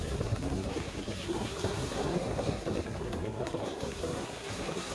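Wind buffeting the microphone in a dense, uneven low rumble, with waves washing on a river shore beneath it.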